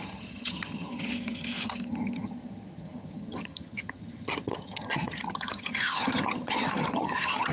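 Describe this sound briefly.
Close-miked metal spoon scraping and scooping thick gelato in a plastic tub.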